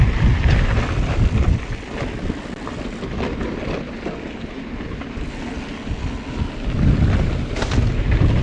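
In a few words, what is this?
wind noise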